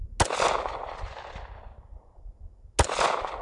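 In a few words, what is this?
pistol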